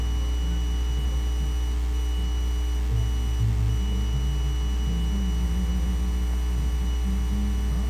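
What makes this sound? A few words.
hum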